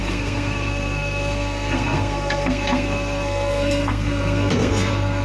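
JCB 3DX backhoe loader working, its diesel engine running with a steady hum and faint whine. Several short clanks from the backhoe arm and linkage, the loudest a sharp clunk about three-quarters of the way through.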